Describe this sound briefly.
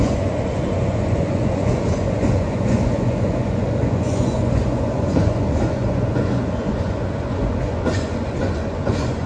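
Indian Railways passenger train running: a steady rumble with the clickety-clack of wheels on rail joints.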